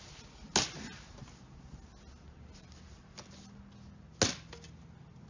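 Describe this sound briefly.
A golf club striking the smashed parts of an Acer CD drive.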